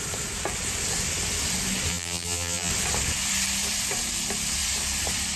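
Onions, garlic, tomatoes and ginger sizzling steadily in oil in a frying pan while a wooden spatula stirs them, knocking and scraping against the pan a few times.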